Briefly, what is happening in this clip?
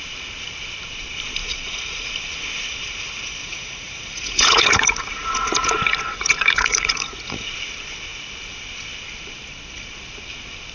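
Seawater splashing and gurgling around a camera held at and just below the surface, with several loud irregular surges as waves wash through and the camera dips in and out.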